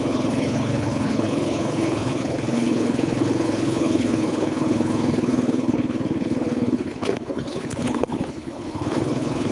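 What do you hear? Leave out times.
Small motorbike engine running steadily at low speed while being ridden.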